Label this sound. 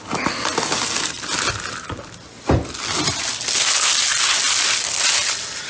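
plastic wrap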